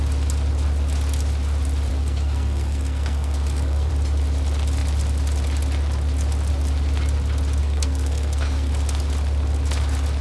zerkleinerungsmaschine und antransport von biomaterialien - wärme ca 50 grad lufttemperatur gefühlte 100 prozent
- soundmap nrw
project: social ambiences/ listen to the people - in & outdoor nearfield recordings
robert - zapp - strasse, städtische kompostieranlage